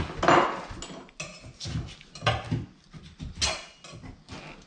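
A thin metal scraper blade scraping and knocking against the edge of a kitchen sink as it is worked under the lip to break the adhesive seal. The sound comes as irregular short scrapes and clinks, then grows fainter in the last second or so.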